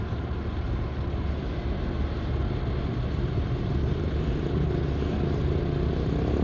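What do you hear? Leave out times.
Steady low rumble of a motor vehicle engine.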